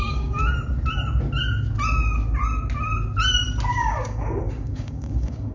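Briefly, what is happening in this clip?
A young puppy crying and whimpering over and over in short high-pitched cries.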